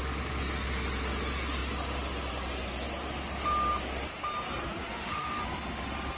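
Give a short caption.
Bulldozer's diesel engine running under load.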